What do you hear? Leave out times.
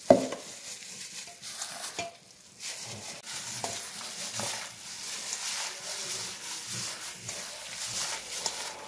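Gloved hand mixing salted cabbage and vegetables into kimchi paste in a stainless steel bowl.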